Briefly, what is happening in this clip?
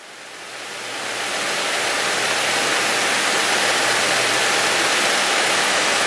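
Steady hiss of static on a light aircraft's cockpit radio and intercom audio, with a faint low engine drone beneath.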